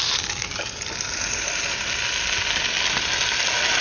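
Butter-rich Liège waffle dough sizzling on the hot plates of a Fri Fri electric waffle iron, a steady hiss with a few light clicks from the iron's handle and lid.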